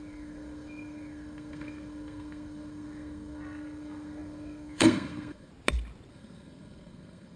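A Barnett Predator crossbow fires with one sharp crack. Just under a second later an arrow strikes the target with a short, sharp hit and a dull thud. A steady low hum and faint chirps sit under the crossbow's crack.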